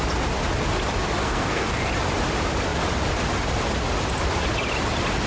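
Steady outdoor ambience dominated by low wind rumble on the microphone, with a few faint, brief bird chirps far off, about two seconds in and again near the end.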